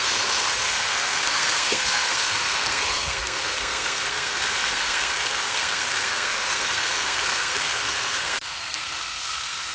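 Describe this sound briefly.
Chicken pieces coated in a spice paste sizzling in hot oil in a wok.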